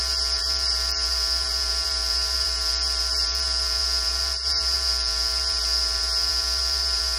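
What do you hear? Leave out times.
Loud electrical hum and buzz on the recording.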